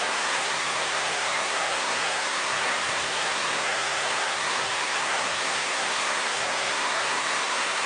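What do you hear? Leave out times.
Waterfall: water cascading over a broad, low rock ledge, a steady, unbroken rushing.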